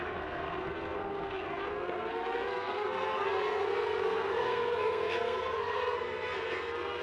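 Several mini sprint race car engines running hard as the pack laps the dirt oval. Their overlapping pitches glide up and down as the cars accelerate and pass, loudest about four to six seconds in.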